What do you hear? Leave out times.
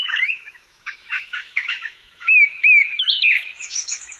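Birds chirping and calling, many short notes and quick whistled sweeps coming in bursts with short pauses between them.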